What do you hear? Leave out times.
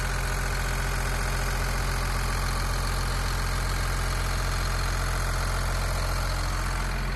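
2004 Cummins ISC 8.3-litre inline-six diesel idling steadily.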